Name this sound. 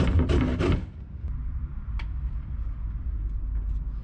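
hand saw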